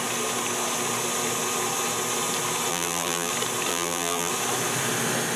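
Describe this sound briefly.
Electric stand mixer running steadily, its wire whisk beating cake batter in a stainless steel bowl.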